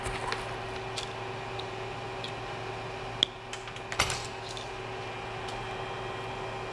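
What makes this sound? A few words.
3D printer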